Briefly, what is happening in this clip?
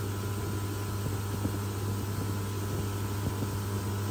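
Gheenoe's outboard motor running steadily at speed, a constant hum with a steady drone.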